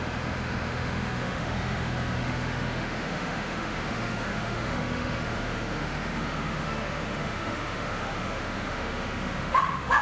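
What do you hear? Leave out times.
Compact tractor's engine running steadily as it drives, its note shifting a couple of times.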